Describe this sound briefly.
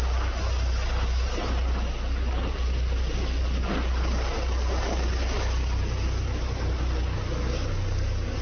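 Sightseeing cruise boat's engine running underway: a steady, loud low rumble.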